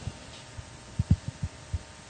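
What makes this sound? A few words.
thud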